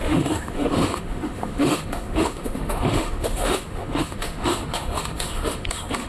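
Close-miked chewing of yellow foam ice: a dense, irregular run of crisp crunches, several a second, as the frozen foam breaks up between the teeth.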